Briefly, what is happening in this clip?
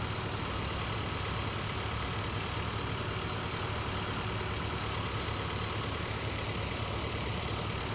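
Telehandler's diesel engine running steadily as it lifts a lumber load off a flatbed trailer.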